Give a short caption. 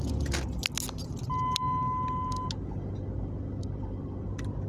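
A car engine and cabin noise heard from inside the car, with frequent small clicks and jingles.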